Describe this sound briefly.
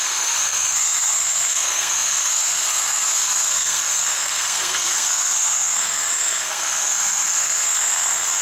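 Insects trilling in a field.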